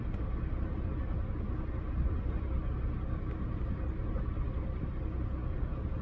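A vehicle's engine idling with a steady low rumble.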